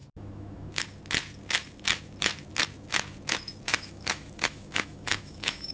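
Sharp taps or clicks repeating evenly, about three a second, over a low steady hum. They begin about half a second in.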